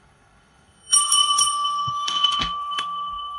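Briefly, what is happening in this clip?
Chrome desk service bell rung by a cat's paw.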